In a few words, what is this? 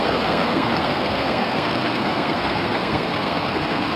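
stream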